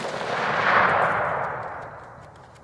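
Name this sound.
rifle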